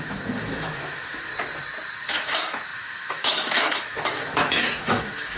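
Pudding-powder sachet being handled: a run of sharp crinkling crackles from a little over two seconds in, over the faint steady hiss of a gas burner.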